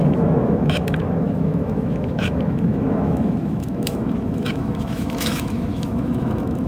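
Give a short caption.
Dry, dead succulent leaves being stripped off by hand close to the microphone: scattered crackles and small snaps over a steady low rumble.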